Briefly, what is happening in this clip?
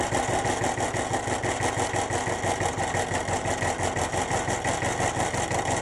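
Old farm tractor's diesel engine running close to the microphone as it drives, with a fast, even beat.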